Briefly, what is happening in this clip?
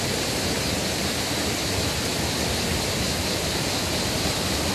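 Steady rush of water from the canyon's waterfalls and mountain stream, an even noise that holds at one level throughout.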